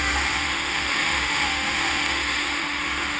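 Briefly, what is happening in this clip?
Motorcycle engine running at a steady cruise, with loud wind rush and buffeting on the microphone.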